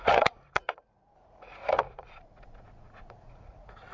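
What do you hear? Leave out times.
Close handling noise at the camera.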